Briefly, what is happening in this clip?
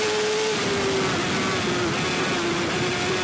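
Suzuki GSX-R1000 K5 superbike's inline-four engine heard from on board at racing speed, holding a high-revving note whose pitch swells and sags as the throttle is worked, with a few brief dips. Wind rushing past the bike runs under the engine.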